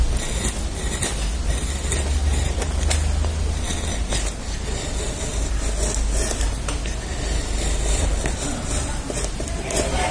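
Small hand gouge paring curled shavings from a block of Swiss stone pine, a string of short, irregular scraping cuts as the fuselage is roughed out. A low hum runs underneath.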